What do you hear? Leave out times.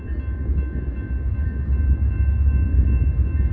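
Amtrak GE P42DC Genesis diesel locomotives approaching at speed at the head of a passenger train, their deep engine rumble growing steadily louder as they near.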